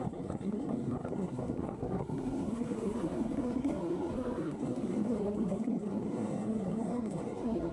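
Gravity luge cart rolling fast down a paved track: a steady rumble of the wheels on the surface, with constant rattling clicks.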